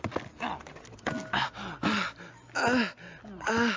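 A person groaning in about four short, strained bursts, roughly one a second, with a few dull knocks near the start.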